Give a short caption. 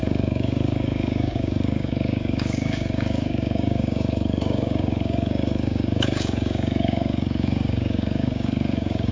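Enduro dirt bike engine running at steady, fairly low revs while riding a trail.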